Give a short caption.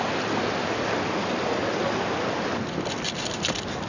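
A creek rushing over rock ledges, a steady hiss of running water.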